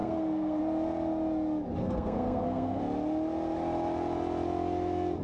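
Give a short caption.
Drift car's engine heard from inside the caged cabin, revving hard and swinging up and down in pitch.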